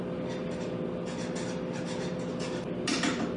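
A whisk stirring coconut-milk curry sauce in a pan, making soft scraping strokes that grow louder about three seconds in, ending in a quick run of taps against the pan. A steady hum runs underneath.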